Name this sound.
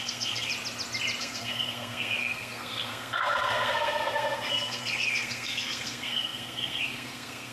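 wild turkey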